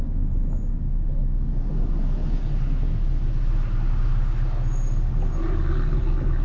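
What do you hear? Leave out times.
Car driving in traffic.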